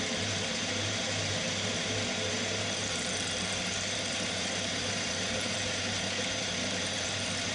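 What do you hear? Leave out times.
Cormak ZX 7045 mill's spindle running under load as an end mill cuts a slot in an aluminium bar.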